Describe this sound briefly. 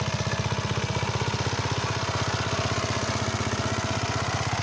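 Single-cylinder diesel engine of a walk-behind hand tractor running steadily under load as its cage wheels work through flooded paddy mud, with a fast, even beat of firing strokes.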